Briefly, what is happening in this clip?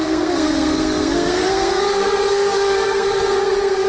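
Electric motors and propellers of a multirotor FPV drone, heard from on board.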